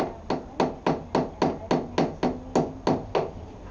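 About a dozen quick blows of a toy tool on the plastic body of a child's ride-on toy Hummer, at a steady three or so a second, stopping a little over three seconds in.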